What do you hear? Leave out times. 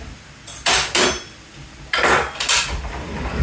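Plastic Lego pieces clicking and clattering as they are handled during building, about five sharp clicks.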